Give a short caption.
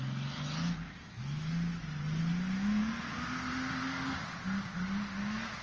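Mercedes-Benz OM603 straight-six diesel in an off-road buggy, revved hard over and over while the buggy drifts on a muddy course.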